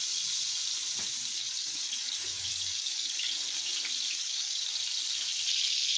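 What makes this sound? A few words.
frying food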